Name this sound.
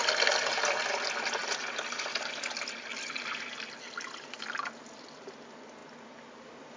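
pouring water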